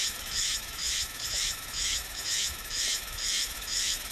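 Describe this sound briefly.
Silver-bellied cicada (Meimuna sp.) singing a duck-like, quacking call.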